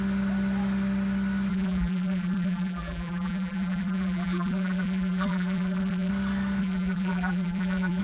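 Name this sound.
ladder truck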